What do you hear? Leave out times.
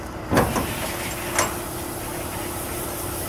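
Steel shipping-container doors being shut and latched.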